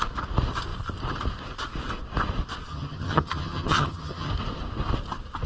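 Crampon footsteps crunching and scraping on glacier ice, with irregular sharp clicks, over a low rumble of wind on the microphone.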